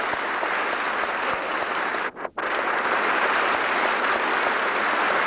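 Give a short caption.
Audience applauding.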